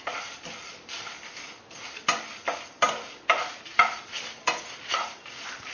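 Wooden spatula stirring and scraping dry whole spices (dried red chillies, cinnamon sticks, coriander and cumin seeds, peppercorns) around a granite-coated nonstick frying pan, in repeated strokes about one or two a second. The spices rattle and rustle as they dry-roast on a low flame until they darken and turn fragrant.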